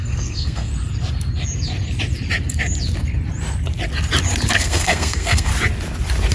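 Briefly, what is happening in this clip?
Miniature pinscher sniffing at the ground and breathing close to the microphone.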